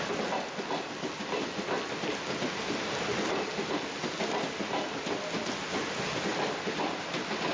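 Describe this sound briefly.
Express train behind an electric locomotive rolling past a platform in a heavy downpour: steady rain hiss.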